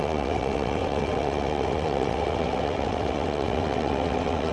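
Fire department ladder truck's diesel engine running steadily, heard from high up on the raised aerial ladder as an even low rumble and rush.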